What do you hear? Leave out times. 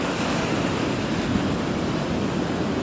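Sea surf.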